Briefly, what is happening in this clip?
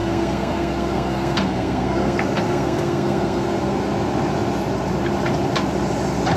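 JCB backhoe loader's diesel engine running steadily with a constant low hum while the machine works in mud.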